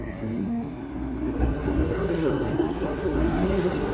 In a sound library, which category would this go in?
Soundscapes > Urban